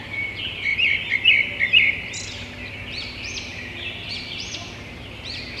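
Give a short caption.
Duckling peeping: runs of short, high-pitched peeps in bursts of several rapid calls.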